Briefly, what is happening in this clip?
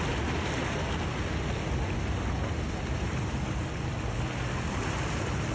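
Wind buffeting the microphone over the steady drone of a powerboat's outboard engines and the wash of choppy water.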